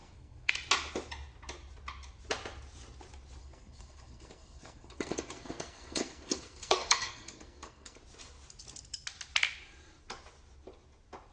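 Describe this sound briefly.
Screwdriver and hands working on the plastic casing of an HP Officejet 6500 printer while its support screws are being removed: scattered light clicks, taps and scrapes.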